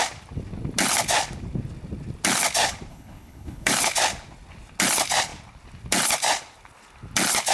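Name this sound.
shotgun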